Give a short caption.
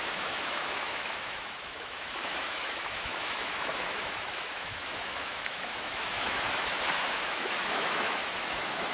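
Small waves washing onto a sandy beach.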